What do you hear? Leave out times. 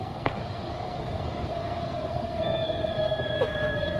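Film background score holding one long note over faint background noise, with scattered light clicks.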